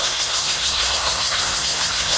Zhonggua Rd., Puli Township - stream and Cicada sounds
The sound of the stream, Cicada sounds
Zoom H2n MS+XY +Spatial audio
Puli Township, Nantou County, Taiwan